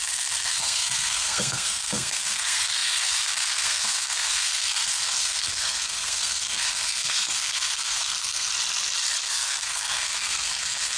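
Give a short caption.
Chicken pieces sizzling in hot oil and masala in a pan, being searing-fried while a spatula stirs them, knocking and scraping against the pan now and then.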